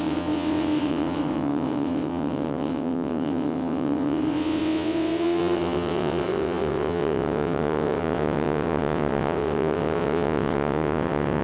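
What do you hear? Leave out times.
2007 Honda CBR600RR's inline-four engine at racing revs, recorded on the bike, its pitch climbing and falling slowly as it accelerates and slows for corners, with wind rush.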